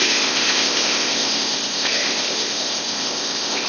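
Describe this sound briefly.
CNC machining centre milling Hastelloy X nickel superalloy with an end mill under jets of coolant: a steady rushing hiss of the running spindle, the cut and the spraying coolant.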